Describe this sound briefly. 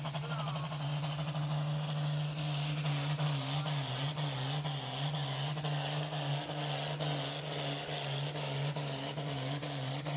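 Diesel pulling tractor's engine running flat out under full load as it drags the weight sled down the track.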